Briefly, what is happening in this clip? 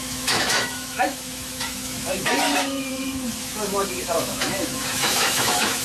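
Rice sizzling as it fries in a frying pan over a gas flame.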